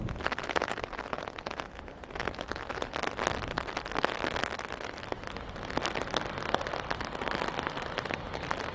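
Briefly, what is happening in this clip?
Heavy rain falling, a dense crackle throughout. Under it.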